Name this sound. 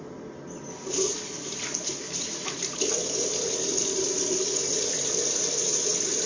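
water tap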